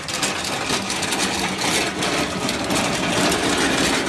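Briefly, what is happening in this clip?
A small metal wagon rolling along a concrete sidewalk, its wheels rumbling and rattling steadily with a constant patter of small clicks.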